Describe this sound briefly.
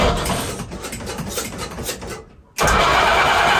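Chrysler inboard marine engine running at idle while it warms up to operating temperature.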